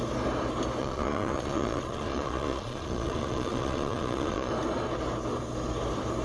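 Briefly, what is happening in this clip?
Brazing torch flame burning steadily against a copper joint on a thermostatic expansion valve, heating it to melt the braze and unsweat the valve. A steady low hum runs underneath.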